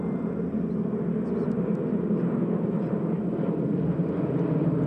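Radial engines of a formation of North American T-6/SNJ Texan trainers (Pratt & Whitney R-1340 Wasp) running steadily as the planes pass overhead, slowly growing louder.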